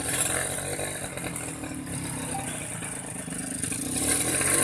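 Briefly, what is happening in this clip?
Backpack brush cutter's small petrol engine running after being rebuilt, its speed rising and falling again and again as the throttle and carburettor are worked.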